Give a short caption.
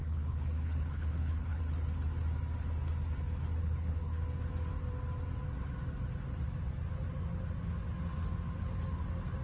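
2016 Blue Bird Vision school bus driving, heard from inside the passenger cabin: the steady drone of its engine and drivetrain under road noise.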